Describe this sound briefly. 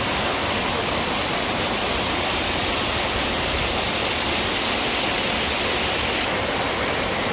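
Water of a mountain stream rushing steadily down small cascades over mossy boulders.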